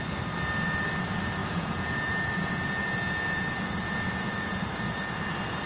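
Helicopter cabin noise: the steady drone of the engine and rotors heard from inside the cabin, with a thin steady high whine over it.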